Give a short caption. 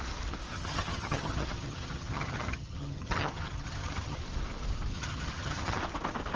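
Mountain bike riding down a dirt trail: a steady low rumble of wind and tyre noise, with sharp clatters of the bike over bumps.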